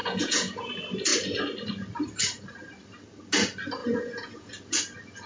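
A series of sharp, irregular clicks, roughly one a second, with faint low sound between them.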